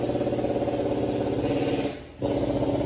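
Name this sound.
engine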